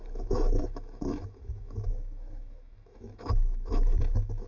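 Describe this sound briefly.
High-altitude balloon payload's onboard camera after the balloon has burst: the payload tumbles and jerks on its lines, giving irregular rattling, scraping and knocking over a constant low rumble of air buffeting the microphone.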